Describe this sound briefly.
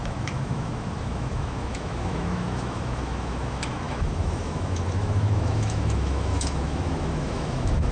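Irregular small clicks and taps of a saddle being seated on the seatpost's clamp and the clamp bolt being worked with a thin tool under the saddle.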